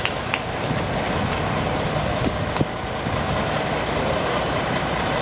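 Diesel engines of parked coach buses idling in a steady low rumble, with a brief hiss shortly after the start.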